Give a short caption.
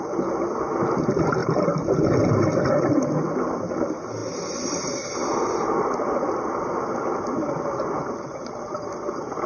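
Scuba diver's breathing through a regulator, recorded underwater.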